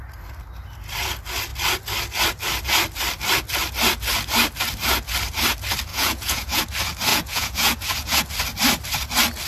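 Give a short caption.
Homemade bushcraft buck saw, a 21-inch saw blade in a wooden frame tensioned with cordage, cutting through a branch in fast, even back-and-forth strokes.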